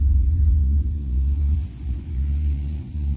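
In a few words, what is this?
wind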